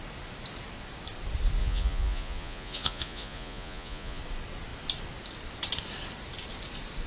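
Computer mouse and keyboard clicks: scattered single clicks and a few quick runs of clicks, with a brief low rumble about two seconds in.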